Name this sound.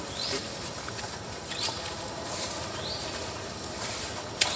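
animal call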